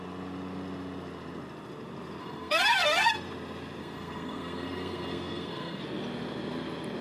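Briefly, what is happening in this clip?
Borewell drilling rig truck's diesel engine running as it drives up a dirt track, growing louder as it approaches.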